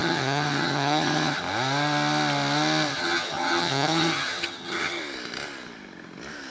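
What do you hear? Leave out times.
A small two-stroke chainsaw revving up and cutting into a tree trunk for the back cut, its pitch wavering under load.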